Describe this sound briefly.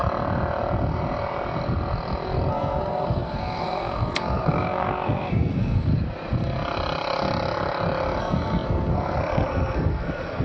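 Honda Click 125i scooter's single-cylinder engine running at a steady cruise while riding, with wind buffeting the microphone.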